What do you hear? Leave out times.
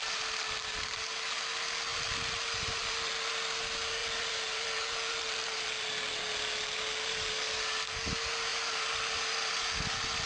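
Corded electric drill running continuously with an improvised cutting attachment in its chuck, slicing grass: a steady motor whine over the hiss of the cutter whipping through the grass.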